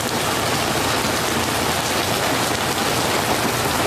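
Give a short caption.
Steady rain falling, an even hiss of drops with no break.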